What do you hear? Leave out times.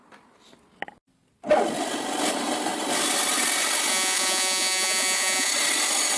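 A few light handling clicks.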